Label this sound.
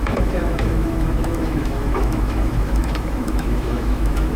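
mouse click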